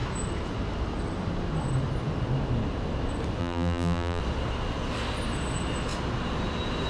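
City transit bus engine running close alongside, a steady low engine drone over general street traffic, with a thin high tone coming in near the end.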